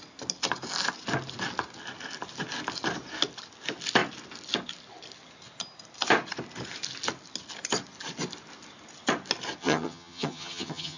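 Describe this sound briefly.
Steak knife sawing through a grilled bone-in steak and scraping on a wooden cutting board, with a fork clicking against it: a long run of quick scrapes and clicks, broken by a few short pauses.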